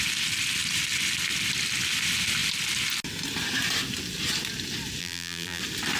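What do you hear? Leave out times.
Food sizzling as it cooks on a titanium wood stove, a dense steady hiss.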